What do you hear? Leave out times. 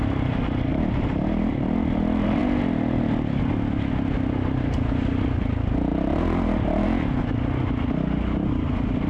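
Dirt bike engine running hard without a break, its pitch rising and falling again and again as the throttle is worked.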